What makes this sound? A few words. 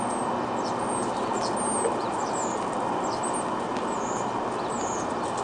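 bird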